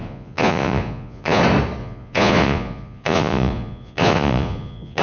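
A 1-kilo hammer striking an AlSi-welded, anodized aluminium extrusion profile clamped in a vise, to test the strength of the weld. There are seven blows, about one a second, each with a short metallic ring.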